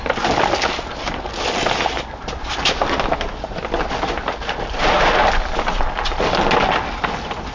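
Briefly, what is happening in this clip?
Hands mixing chopped greens in a pot.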